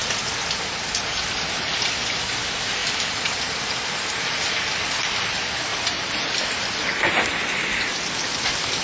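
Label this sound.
hail storm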